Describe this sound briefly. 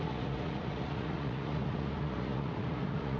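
Ferrari F355's V8 engine heard from inside the cabin while cruising, holding a fairly steady pitch that rises slightly and eases back a few times, over road and tyre noise.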